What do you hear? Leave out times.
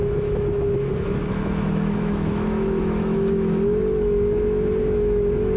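Polaris RZR XP 1000 side-by-side's engine running at a steady cruising speed along a dirt trail, heard from on board with road and wind noise.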